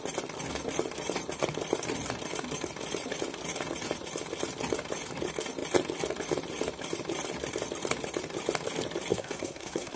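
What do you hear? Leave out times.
Straight-stitch domestic sewing machine ('kara makine') running fast for free-motion embroidery, the needle stitching in a rapid, even run of strokes.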